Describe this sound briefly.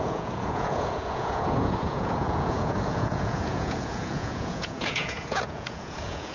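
Skateboard wheels rolling over rough asphalt.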